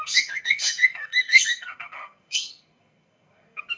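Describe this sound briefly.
Lutino cockatiel singing.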